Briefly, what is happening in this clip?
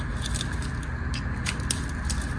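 Small metal keychain hardware being handled: hex bit holders and a locking carabiner clip clicking and jingling as they are fitted together, in scattered small clicks.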